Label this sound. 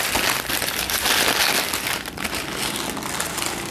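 paper wrapper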